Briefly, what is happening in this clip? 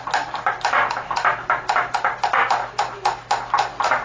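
Parmesan cheese grated on a rasp grater with its tip braced in a glass bowl.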